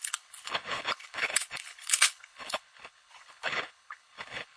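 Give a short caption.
Plastic bag and packaging rustling and crinkling in short bursts as items are handled.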